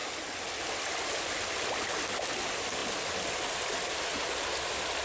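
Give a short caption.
Shallow creek water running over gravel riffles, a steady rushing.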